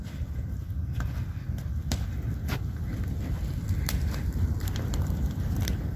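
Bonfire of burning wooden boards crackling, with several sharp pops, the loudest about four seconds in, over a low rumble.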